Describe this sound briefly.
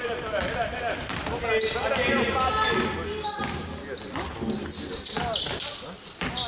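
Basketball game on a wooden court: a basketball bouncing amid crowd voices.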